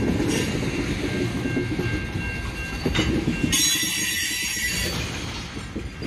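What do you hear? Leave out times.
Freight train's steel tank cars rolling slowly past, their wheels squealing thinly against the rails.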